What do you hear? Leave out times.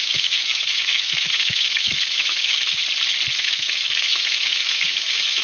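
Shrimp deep-frying in hot oil in a wok: a steady sizzling hiss with many small pops and crackles throughout.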